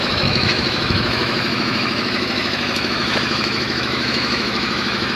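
An engine idling steadily, an even hum that holds the same speed throughout.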